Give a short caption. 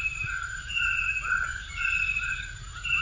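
Outdoor animal chorus.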